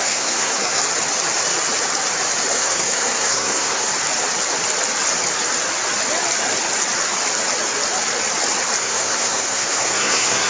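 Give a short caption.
Shallow river rushing over rocks and stones.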